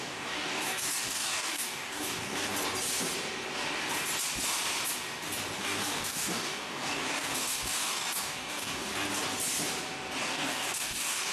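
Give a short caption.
Pneumatic wire mesh welding machine running.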